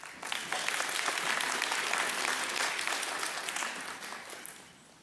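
Audience applauding, building quickly just after the start and dying away near the end.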